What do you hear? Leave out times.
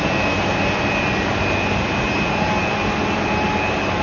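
Roller-cleaning robot running on the ceramic rollers of a glass tempering furnace: a steady mechanical hum with a thin high motor whine from its rotating polishing head and drive.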